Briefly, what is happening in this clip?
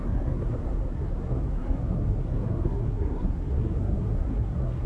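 Steady low outdoor rumble with no clear source.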